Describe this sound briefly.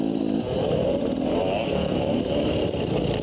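Enduro dirt bike engine under way off-road, its revs rising and falling again and again with the throttle, with some clatter from the bike over rough ground.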